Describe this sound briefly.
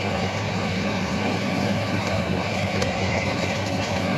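Electric motor and hydraulic pump of a homemade electric mini excavator running with a steady low hum. A few sharp cracks and knocks come through as the root ripper tears into soil and roots.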